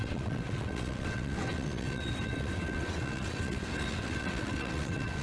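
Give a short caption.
Loaded freight hopper cars rolling past on steel wheels, a steady rumble on the rails. A thin high squeal from the wheels holds throughout.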